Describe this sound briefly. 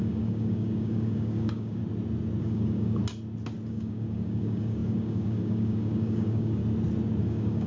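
Steady, loud mechanical hum at one constant low pitch, like a motor or fan running. A few faint clicks come through it now and then.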